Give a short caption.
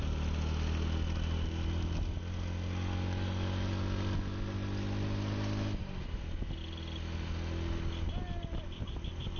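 The engine of a motor vehicle close to the microphone runs steadily.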